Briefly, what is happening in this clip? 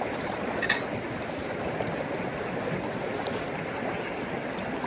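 Mountain river rushing steadily, a constant wash of flowing water.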